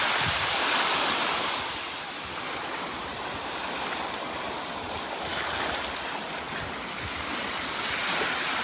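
Small waves washing up onto a sandy beach, swelling louder at the start and again near the end, with wind buffeting the microphone.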